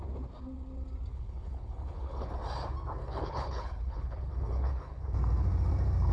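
Off-road rock crawler's engine running under load while climbing a steep rock ledge: a steady low rumble that gets louder after a brief dip about five seconds in.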